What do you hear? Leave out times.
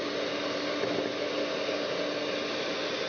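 Perfezza electric hand mixer running steadily at speed, its beaters whirring through thin chocolate sponge batter in a stainless steel bowl, beating it smooth and free of lumps.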